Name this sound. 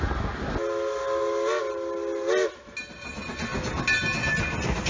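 train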